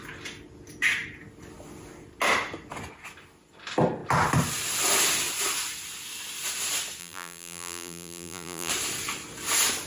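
A few sharp knocks, then a steady rustling hiss for about six seconds as brown cane sugar is poured from a paper bag into a stand mixer's bowl.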